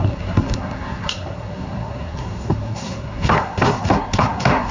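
A few light taps and clinks, then from about three and a half seconds in a cleaver slicing cucumber on a wooden chopping board in a steady run of strikes, about three a second.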